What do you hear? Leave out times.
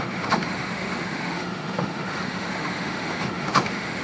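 Multi-disc CD changer mechanism of an RCA RS2664 compact stereo cycling through its disc trays: a small motor runs steadily, with a few sharp clicks.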